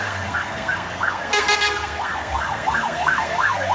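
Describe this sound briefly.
Fire engine siren arriving.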